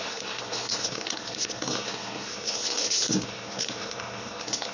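Irregular light clicks and taps as a cat bats at a toy dangled for it to catch.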